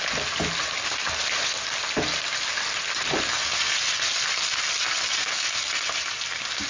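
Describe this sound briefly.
Sliced onions and ginger-garlic paste sizzling in hot oil in a non-stick frying pan, the paste frying until its raw smell cooks off. A wooden spatula stirs and scrapes through them, with short scrapes and knocks against the pan now and then over a steady sizzle.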